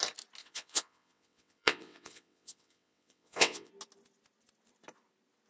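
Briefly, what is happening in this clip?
Metal hand tools, a wire stripper/crimper and pliers, clicking and clinking as they are handled and a red insulated spade connector is crimped onto a wire.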